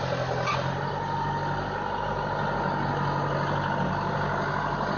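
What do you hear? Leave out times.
Tractor engine running steadily, growing louder as it draws near.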